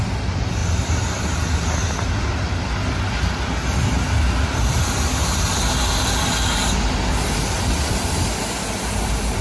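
ALn 668 diesel railcar drawing in along the station track, its diesel engines running steadily. A high hiss lies over it for several seconds in the middle.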